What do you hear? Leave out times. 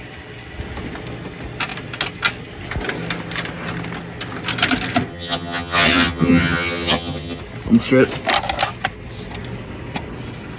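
VHS cassette pushed into a Panasonic VCR.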